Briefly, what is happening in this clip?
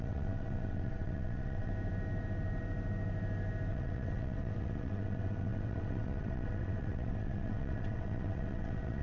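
Helicopter engine and main rotor heard from inside the cabin, running under power as it lifts off and climbs away: a loud, steady low drone with several steady whining tones above it.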